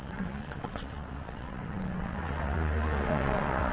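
Footsteps on a paved sidewalk over a low rumble of wind and handling on the microphone, with faint voices in the background; the street noise grows louder in the second half.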